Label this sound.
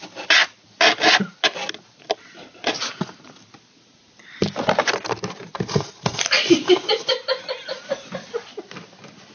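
cardboard box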